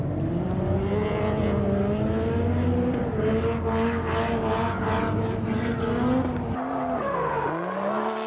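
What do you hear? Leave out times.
Drift car's engine revving up and down under constant throttle changes as the car slides through a corner, with tyre squeal.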